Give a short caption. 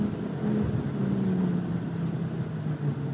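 Volvo V50 T5's turbocharged five-cylinder engine heard onboard with road and wind noise, the car slowing hard for a corner.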